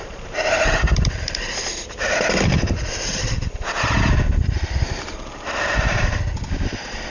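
A mountain biker breathing hard, a heavy breath about every second and a half, over tyre and wind rumble on a dirt track. A few sharp clicks about half a second in.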